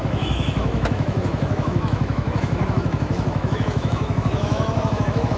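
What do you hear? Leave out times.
Tractor's diesel engine idling, a steady rapid low throb.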